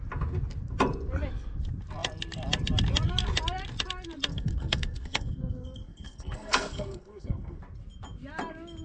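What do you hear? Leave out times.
Many sharp metallic clinks and knocks over a low rumble, with muffled voices now and then.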